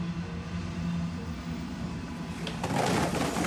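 A steady engine-like hum under street noise, fitting the delivery van idling. About two and a half seconds in there is a louder, brief burst of noise as a tall stack of cardboard parcels tumbles to the pavement.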